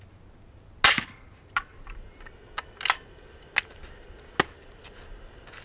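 A single suppressed subsonic rifle shot about a second in: a 200-grain 300 Blackout round from an 8-inch bolt-action rifle through a Thunder Beast 338SR suppressor, measured at about 115 dB at the shooter's ear. Several sharp clicks and knocks follow over the next few seconds as the rifle is handled.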